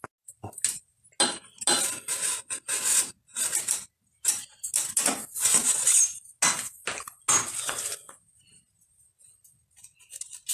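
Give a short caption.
Metal bicycle parts clinking, clicking and scraping as they are handled and taken off the frame, in irregular bursts.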